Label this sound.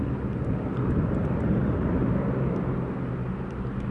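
biplane engines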